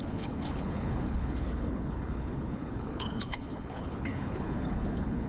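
Steady wind and road rumble on the microphone while riding an e-bike in traffic, with a few light metallic clinks and rattles, a cluster of them about three seconds in.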